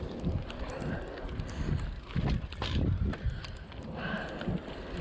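Wind noise on a chest-mounted camera's microphone as a Trek Marlin 5 mountain bike rolls along wet pavement. A louder, rough patch of buffeting and knocks comes about two and a half seconds in.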